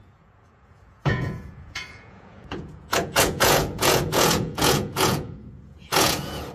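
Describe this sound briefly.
Cordless impact wrench hammering at a stubborn fastener on the truck's driveline.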